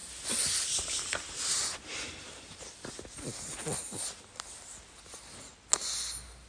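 A pug snorting and snuffling in short, noisy bursts, with a few sharp clicks among them.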